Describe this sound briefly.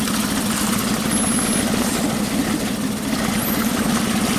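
Small Suzuki outboard motor running steadily, a constant low hum with fast, even firing pulses.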